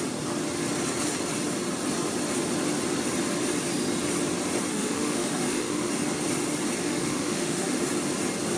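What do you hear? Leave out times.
Kärcher IVR-L 65/12-1 Tc industrial wet-and-dry vacuum cleaner running steadily: a constant rush of air with a steady hum, broken by a few brief knocks.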